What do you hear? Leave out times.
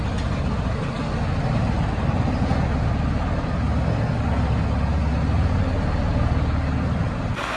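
Tractor diesel engine running steadily under heavy load, straining against a chain.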